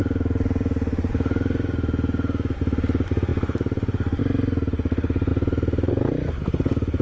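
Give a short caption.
Honda CRF250 Rally's single-cylinder engine running as the bike is ridden slowly over dirt.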